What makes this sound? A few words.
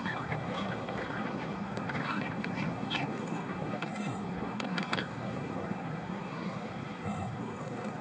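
budgie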